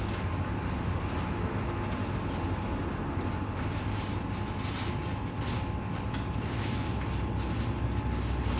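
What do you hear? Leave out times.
A continuous low rumbling drone.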